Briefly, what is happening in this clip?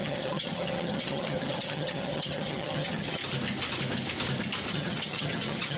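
Old black diesel engine with a large flywheel running steadily under belt drive, a dense, rattling clatter.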